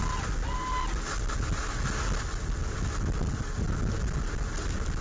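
Car driving at speed on a road, a loud steady low rumble of road and wind noise. Two short beeps sound right at the start.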